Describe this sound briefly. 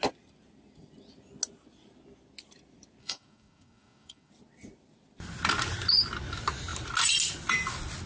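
Hand pipe cutter being turned around a steel pipe held in a pipe vise: faint, irregular metallic clicks and ticks as its cutter wheel and rollers work around the pipe.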